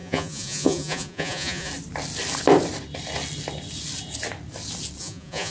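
Hands squeezing and kneading mashed boiled potato with chopped onion and spices in a pan: soft, irregular squelching and rubbing, with one sharp knock against the pan about two and a half seconds in.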